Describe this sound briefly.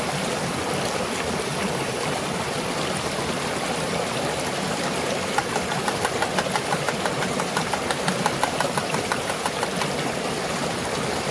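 Shallow river running over rocks, a steady rush of water.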